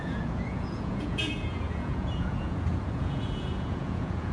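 Steady low rumbling background noise with faint voices, and one brief, sharp high-pitched tone about one and a half seconds in.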